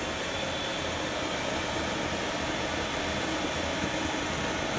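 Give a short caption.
Propane torch burning steadily into a small homemade forge.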